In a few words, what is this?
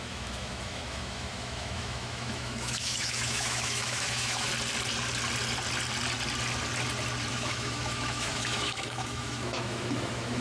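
pouring liquid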